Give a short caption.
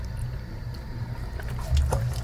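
Water running from a bathroom tap into a sink, with splashing and dripping as hands and face are washed under it, over a steady low hum.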